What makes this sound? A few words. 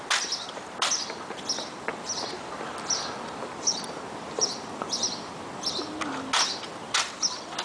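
siren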